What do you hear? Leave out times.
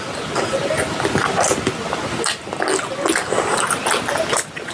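Close-miked chewing of rice and curry with the mouth full.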